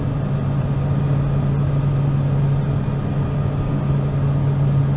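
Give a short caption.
Pilatus PC-12NG's single PT6A-67P turboprop engine and propeller droning steadily in the climb just after takeoff, heard in the cockpit as an even low hum over a steady hiss.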